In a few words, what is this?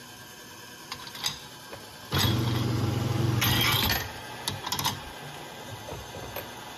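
garage door opener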